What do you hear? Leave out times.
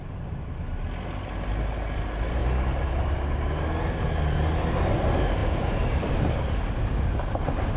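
Off-road vehicle driving along a gravel dirt track, a steady rumble of tyres and engine.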